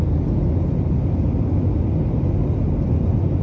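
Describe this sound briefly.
Steady low rumble of an Airbus A321neo's jet engines and airflow, heard from inside the passenger cabin during the climb after takeoff.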